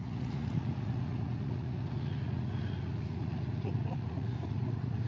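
Off-road vehicle's engine running steadily as it drives through deep water.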